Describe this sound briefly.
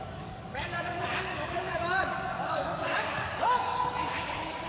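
Futsal scrimmage on a wooden indoor court: the ball thuds off feet and the floor, shoes squeak on the boards, and players call out, all echoing in a large hall.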